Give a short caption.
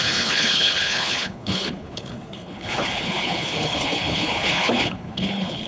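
Hercules 20V cordless drill/driver driving screws into a wall: a couple of quick blips of the motor.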